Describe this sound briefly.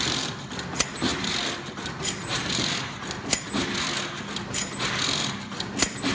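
Hexagonal wire mesh netting machine running, weaving galvanized wire into chicken mesh.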